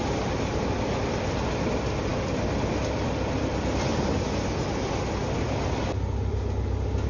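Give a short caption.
Tractor-driven paddy thresher running loud and steady: a dense rushing clatter of the threshing drum with rice straw passing through.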